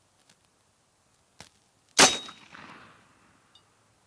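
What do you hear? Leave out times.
A single shot from an AirForce Texan .45-caliber big-bore precharged air rifle.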